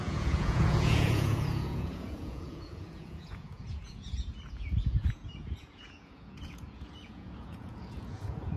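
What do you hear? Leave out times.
Two road vehicles passing by, each swelling and fading with a falling pitch.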